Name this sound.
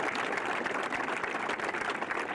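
applause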